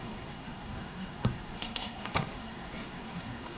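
A few faint, separate computer clicks, as from a mouse or keys, over a low steady hum.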